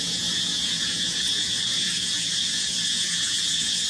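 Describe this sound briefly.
Steady chorus of insects: a continuous, even, high-pitched buzz that does not let up.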